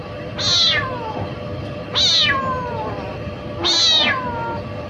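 Angry grey tabby kitten meowing loudly three times, each call about half a second long and falling in pitch at the end.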